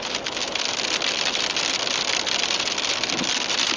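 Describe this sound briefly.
Steady rain pattering on a moving car's windshield, heard from inside the cabin: a dense, even hiss of many small drop ticks.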